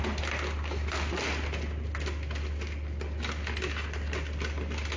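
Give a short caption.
Adhesive label waste matrix being peeled off its backing by hand: irregular crackling and clicking of the sticky paper.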